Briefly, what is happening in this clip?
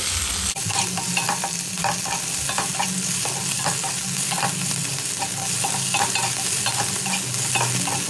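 Chopped capsicum and onion sizzling in hot oil in a nonstick kadhai on a medium flame, while a spatula stirs and tosses them continuously, with frequent short scrapes and knocks against the pan.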